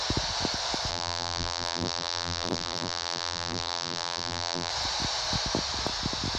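Uniden PRO-401HH handheld CB radio on channel 6 (27.025 MHz AM) giving out steady static hiss with frequent irregular crackles and pops, with no one transmitting on the channel. The hiss is the bare AM receiver noise of a quiet channel with the band closed and no skip interference.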